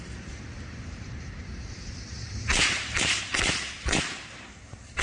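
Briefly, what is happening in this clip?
Mad Dog firecrackers going off.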